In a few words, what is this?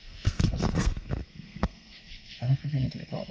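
voices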